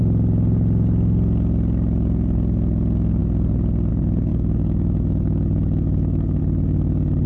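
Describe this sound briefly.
Triumph Scrambler 1200 XC's 1200 cc parallel-twin engine idling.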